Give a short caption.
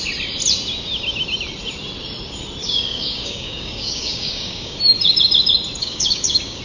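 Small birds chirping and trilling.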